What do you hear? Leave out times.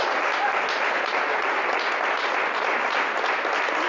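Audience applauding: many hands clapping steadily.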